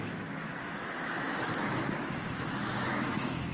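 Cars passing on a wet road, their tyres hissing on the asphalt, the sound swelling and fading twice.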